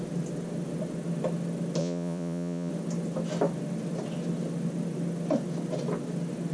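Light clicks and taps of small hardware and a plastic RV roof vent cover being handled and fitted by hand: about five short knocks a second or so apart, the loudest just past the middle, over a steady low hum.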